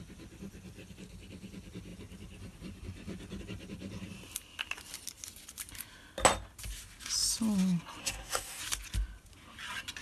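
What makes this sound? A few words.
tape runner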